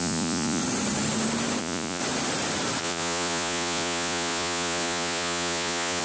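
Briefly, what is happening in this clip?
Turbocharged truck diesel engine held at high revs with its newly fitted turbo howling.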